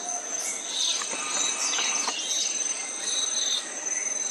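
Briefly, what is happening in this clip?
A steady high-pitched insect trill.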